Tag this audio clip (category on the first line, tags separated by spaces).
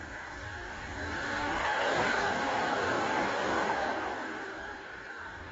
Soundscapes > Urban
Tram Drive-by field-recording